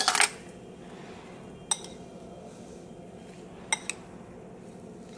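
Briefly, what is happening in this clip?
Metal spoon clinking against a ceramic bowl while mashing boiled potatoes.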